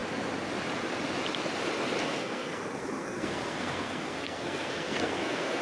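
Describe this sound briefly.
Sea waves washing onto the beach: a steady, even rush of surf, with a little wind.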